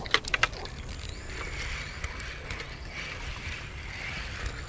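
Spinning reel being cranked to wind in line on a feeder rod: a steady whirring hiss, after a few sharp clicks of handling about half a second in.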